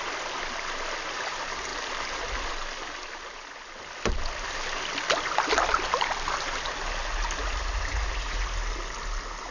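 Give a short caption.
Water trickling and gurgling along a canoe being paddled slowly.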